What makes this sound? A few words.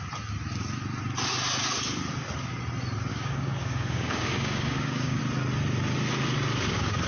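motorcycle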